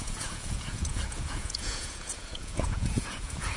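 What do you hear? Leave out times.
A dog plowing and bounding through deep snow: irregular crunches and scuffs as its paws and muzzle break the snow, over a steady low rumble.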